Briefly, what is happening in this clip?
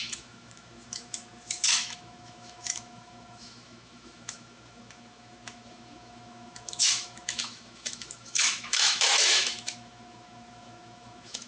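Hands working with tape at a countertop edge: a string of short rustles, clicks and quick rips of tape.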